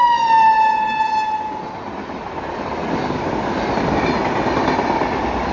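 Horn of a passing WAP-7 electric locomotive: one long note that drops in pitch as the engine goes by and stops about one and a half seconds in. Then the noise of sleeper coaches rolling past at speed, with wheel clatter on the rails, growing louder.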